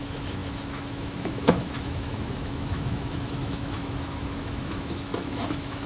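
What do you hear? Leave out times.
Wax polish being rubbed into the leather covering of a camera body, soft scuffing and rubbing with a few small knocks of the camera being handled.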